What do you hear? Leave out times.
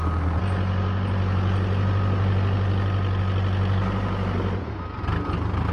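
Case 580K backhoe's diesel engine running, its speed shifting up and down several times as the machine manoeuvres.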